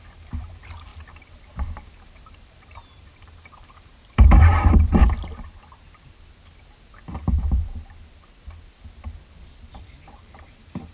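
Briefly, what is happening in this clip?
Kayak paddling on calm water: paddle strokes and water lapping and dripping against the hull, over a steady low rumble. A few sudden knocks and splashes stand out.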